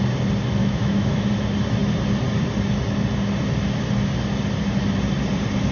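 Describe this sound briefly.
Cabin noise inside a Cessna 208B Grand Caravan EX on final approach: the single Pratt & Whitney PT6A-140 turboprop and propeller giving a loud, steady drone with a deep hum.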